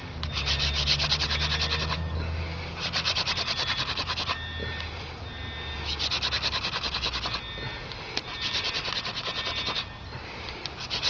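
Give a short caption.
Hand-drill friction fire: a dog fennel spindle spun back and forth between the palms, grinding into a dog fennel hearth board with a dry rasping.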